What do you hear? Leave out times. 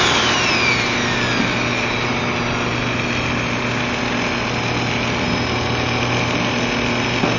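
Milwaukee 4204-1 electromagnetic drill press running with no load.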